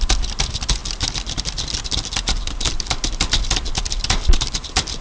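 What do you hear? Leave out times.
Rapid typing on a laptop keyboard: a dense run of key clicks that goes on in spells with short lulls.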